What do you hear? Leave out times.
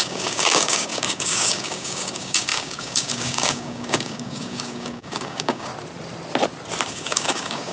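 Crinkling and tearing of white protective wrap as it is pulled off a new tote bag's handles: irregular rustling with sharp crackles and short pauses.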